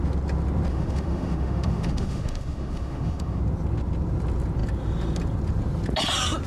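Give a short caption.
Steady low rumble of a car's engine and road noise heard from inside the moving car.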